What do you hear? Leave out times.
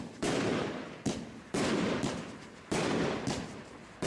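Fireworks firing shot after shot, each shot rising and bursting with a bang.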